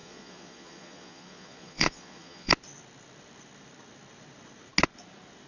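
Three sharp computer mouse clicks, each a press followed at once by a quieter release: two about one and a half seconds in, less than a second apart, and a third about two seconds later. The clicks step a slideshow forward.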